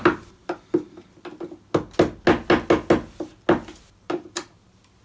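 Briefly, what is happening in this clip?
Rubber mallet striking a wood chisel to cut a deeper recess in a wooden door frame, to give the door latch more clearance.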